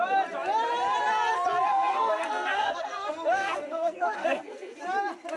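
A group of people talking and calling over one another: loud, overlapping chatter with no words standing out clearly.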